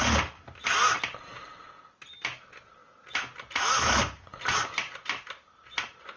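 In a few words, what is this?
cordless drill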